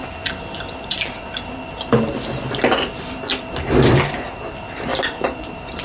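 Scattered small clicks and taps of eating: fingers and a plastic fork picking at nacho chips and cheese dip on a paper plate, with a short, louder, low mouth noise about three and a half seconds in.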